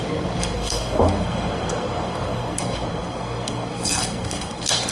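Paper label being peeled and torn off a metal tin can: faint crinkling and tearing with a few small ticks, louder tearing about four seconds in and again near the end.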